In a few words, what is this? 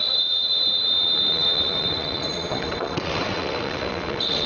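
futsal match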